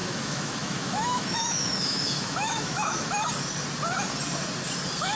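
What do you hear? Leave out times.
Macaque whimpering.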